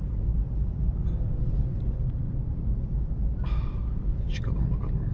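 Low steady rumble inside an Opel Astra's cabin as the car sits in slow traffic, with faint voices about three and a half and four and a half seconds in.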